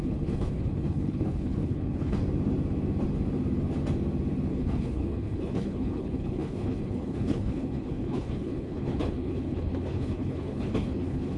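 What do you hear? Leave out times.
Running sound of a JR Kyushu KiHa 40 8000-series diesel railcar, re-engined with a Komatsu diesel, heard from on board. The engine drones steadily while the wheels click now and then over rail joints.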